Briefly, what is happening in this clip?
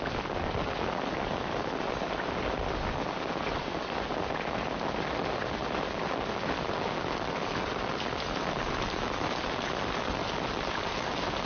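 Steady rain falling, an even hiss flecked with the fine ticks of individual drops.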